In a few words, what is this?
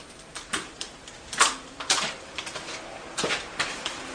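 clatter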